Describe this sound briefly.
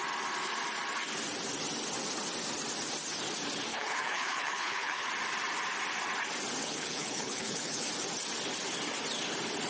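Automatic double-sided, two-head plywood calibrating sander running in a steady, loud industrial din, with its conveyor feeding panels through.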